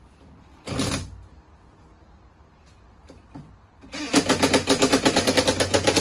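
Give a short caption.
Cordless drill driving a screw through a scrap-wood strip into a floor joist.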